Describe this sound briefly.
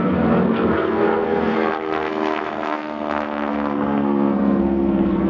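Sikorsky S-76B helicopter's main rotor and twin turboshaft engines running steadily in a hover.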